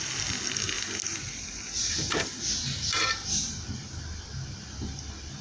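Liquid nitrogen sizzling and hissing as it boils off in a metal tin around a frozen plastic miniature. Three sharp clicks come near the middle as the chilled model is handled.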